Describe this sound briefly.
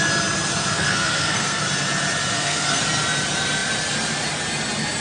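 Boeing C-17 Globemaster III's turbofan jet engines running as the transport taxis, a loud steady rush with high whining tones that slowly fall in pitch.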